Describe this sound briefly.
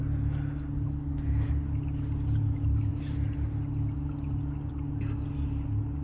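Small boat's motor running steadily at low speed, a constant low hum, with water trickling and splashing against the hull.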